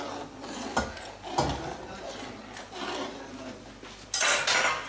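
Metal slotted spoon scraping along a wide metal pan while stirring semolina halwa in hot sugar water. There are a couple of sharp knocks about a second and one and a half seconds in, and a louder clatter of metal on metal near the end.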